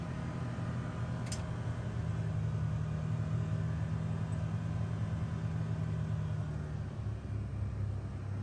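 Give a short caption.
Can-Am side-by-side's engine running steadily while driving along a gravel road, heard from inside the cab.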